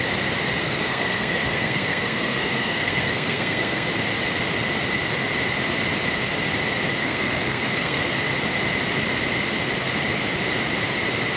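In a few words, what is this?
jet engine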